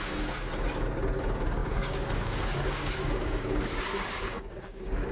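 Mitsubishi Canter truck's diesel engine running as the truck pulls slowly forward, with a steady rushing noise over it that drops briefly near the end.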